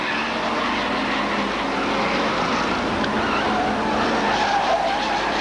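A pack of Hotstox oval racing cars running round the track together, a steady mix of several engines at once with no single car standing out.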